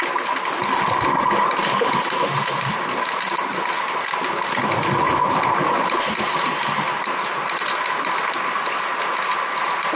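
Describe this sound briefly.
Scuba regulator exhaust.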